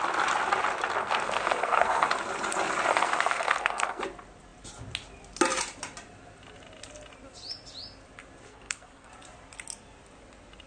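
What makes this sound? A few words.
peanuts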